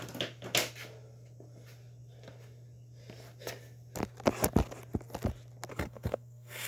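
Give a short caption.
Footsteps and scattered knocks and clunks of a person moving about among gym weights, over a steady low hum. The knocks come in clusters.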